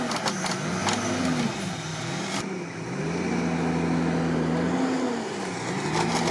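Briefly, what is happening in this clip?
Off-road 4x4 engine revving up and down again and again under load while pulling a stuck UAZ out of deep mud on a tow rope.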